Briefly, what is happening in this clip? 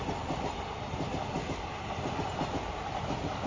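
Express passenger train's coaches passing close at speed, wheels clattering over the rail joints and coach bodies rattling.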